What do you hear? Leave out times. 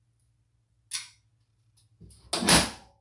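Steel body of a 1972 Volkswagen Super Beetle being handled and shut.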